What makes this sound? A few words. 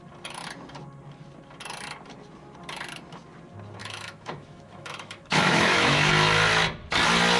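cordless ratchet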